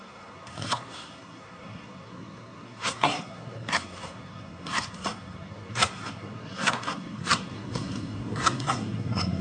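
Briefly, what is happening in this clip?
Kitchen knife cutting fresh turmeric and ginger root into pieces on a wooden chopping block.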